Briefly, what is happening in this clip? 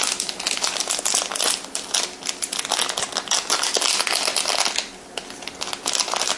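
Chopsticks tapping and scraping against a frying pan in a string of sharp, ringing taps while noodles are stirred.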